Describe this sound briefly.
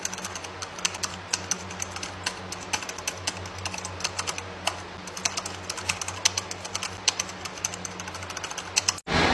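Rapid, irregular light clicking and tapping, like typing, over a low steady hum.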